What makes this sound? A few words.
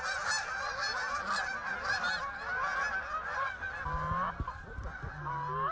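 goose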